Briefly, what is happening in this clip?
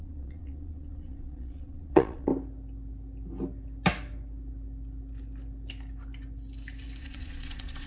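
An egg frying in a nonstick pan.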